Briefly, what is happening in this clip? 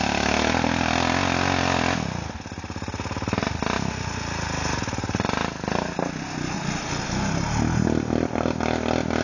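ATV engine revving up and down over and over, labouring as it churns through deep mud and water.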